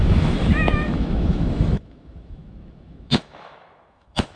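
Wind buffeting the microphone, which cuts off suddenly about one and a half seconds in. A brief, high, distant beagle yelp from a hound on the rabbit's trail comes about half a second in. Near the end come three sharp twig snaps.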